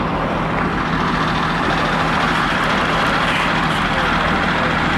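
A truck engine running steadily, with an even haze of outdoor noise over it.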